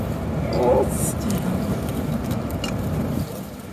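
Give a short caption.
Scattered clicks and rustles from balloons and their strings being handled, with faint voices in the background.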